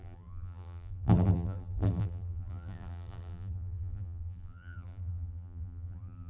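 Two heavy thumps in quick succession about a second in, then a cat meowing: short cries that rise and fall in pitch, a faint one near the middle and two clearer ones near the end.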